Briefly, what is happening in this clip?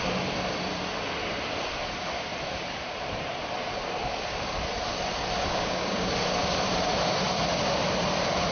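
Boeing 737-800 taxiing, its two CFM56-7B jet engines running at taxi power: a steady high whine over a low rumble, swelling and easing a little as the aircraft turns.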